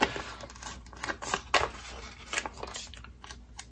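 Paper sticker sheets rustling as they are handled, and a paper sticker peeled off its backing: faint, scattered crackles and small clicks.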